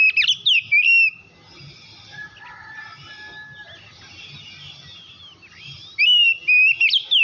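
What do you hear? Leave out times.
Oriental magpie-robin singing loudly.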